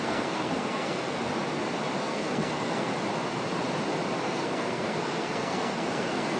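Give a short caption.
Atlantic surf breaking and washing over rocks, a steady rush.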